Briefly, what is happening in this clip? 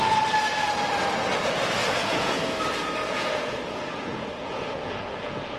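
Boeing 777-300's twin jet engines at takeoff thrust as it lifts off and climbs past.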